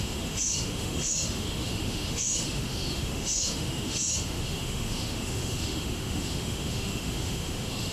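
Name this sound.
songbird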